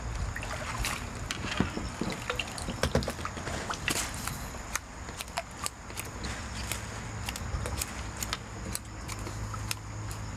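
Water splashing and dripping as a crucian carp is scooped from the pond in a landing net and lifted out. Many short clicks and taps are scattered throughout.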